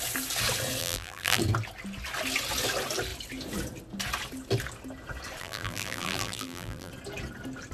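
Tap water running into a stainless steel bowl while hands rub and squeeze mallow leaves in it. The rush of the tap stops about a second in, leaving splashing and sloshing as the leaves are worked to wash out their slimy green juice.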